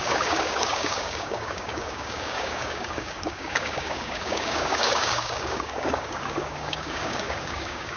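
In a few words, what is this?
waves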